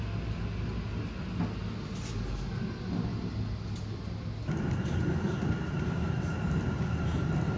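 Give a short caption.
Inside a moving tram: steady running rumble of wheels on the rails.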